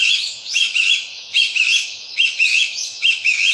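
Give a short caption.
Birds chirping and twittering continuously, many short rapid notes overlapping, some sweeping downward.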